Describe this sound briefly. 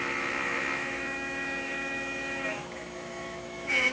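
CNC router spindle driving a quarter-inch long roughing end mill through very hard Honduran rosewood: a steady, multi-toned whine with cutting noise.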